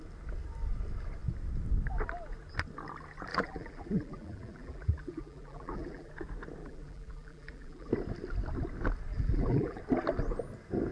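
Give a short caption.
Underwater water noise picked up by a camera below the surface: rushing and bubbling that comes in irregular surges over a low rumble, with a faint steady low hum underneath for much of the time.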